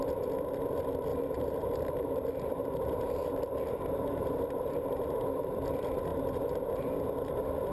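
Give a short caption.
Steady rush of wind and tyre noise from a road bike riding at speed, picked up by a GoPro Hero sealed in its housing on the handlebars.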